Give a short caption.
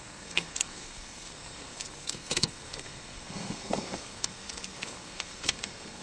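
Hard plastic Lego bricks clicking and clattering as red bricks are pushed one at a time into a Lego magazine: many short, irregular clicks over a steady background hiss.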